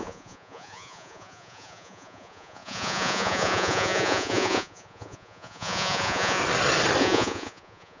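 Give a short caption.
Camping gear being handled and set up on a tent floor: sharp knocks and clicks of wooden parts.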